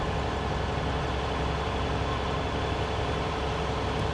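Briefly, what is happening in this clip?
Fire apparatus diesel engines idling with a steady low rumble.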